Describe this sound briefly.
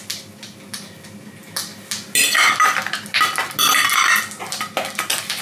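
Clinks and scrapes of a metal fork against a ceramic plate as a waffle is handled on it, in scattered bursts.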